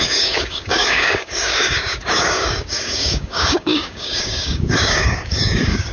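Heavy breathing close to the microphone: a run of hissing breaths in and out, about one a second.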